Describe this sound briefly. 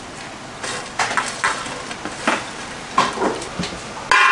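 Stainless steel bowls, plates and utensils clinking and clattering as they are handled and set down.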